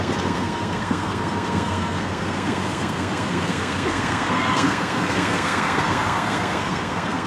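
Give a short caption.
Freight train of boxcars and covered hoppers rolling past, a steady rumble of steel wheels on the rails.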